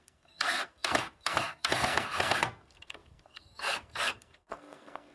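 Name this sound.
cordless drill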